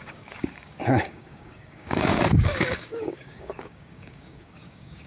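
Rustling in dry grass and the flapping of a trapped spotted dove's wings in a burst about two seconds in, as the bird is taken from the snare by hand. A steady high insect buzz runs underneath.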